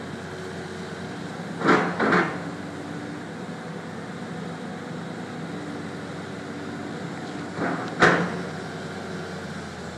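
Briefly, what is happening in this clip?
Caterpillar hydraulic excavator's diesel engine running steadily.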